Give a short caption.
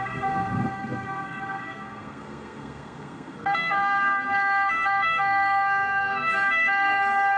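Emergency vehicle sirens.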